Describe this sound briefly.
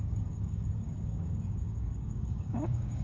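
Domestic hens clucking as they forage: scattered single clucks and short calls.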